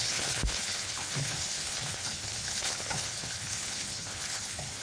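Chopped onions sizzling in hot oil in a steel kadai, stirred with a metal spatula that scrapes and clicks against the pan. There is one dull knock about half a second in.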